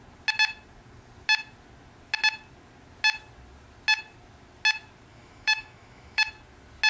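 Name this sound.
metal detector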